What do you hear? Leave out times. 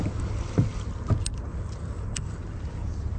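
A cast from a baitcasting rod and reel in a small plastic boat: soft knocks of handling.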